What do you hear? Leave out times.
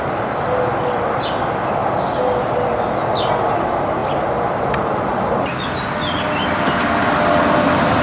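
Outdoor garden ambience.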